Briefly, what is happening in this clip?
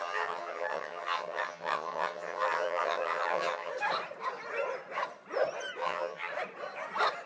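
Many dogs barking at once, a dense, unbroken clamour of overlapping short barks.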